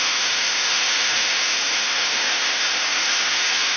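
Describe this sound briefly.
Robot-guided cutting torch bevelling a 50 mm steel plate: a loud, steady hiss of the cutting jet, with a faint steady high tone under it.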